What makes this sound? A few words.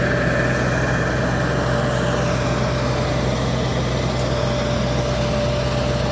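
machinery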